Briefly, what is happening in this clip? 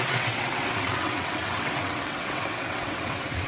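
OO scale model train running past on the track.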